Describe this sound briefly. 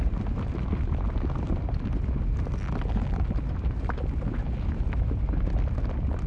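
Flowing lava: a steady deep rumble with scattered sharp crackles and pops throughout.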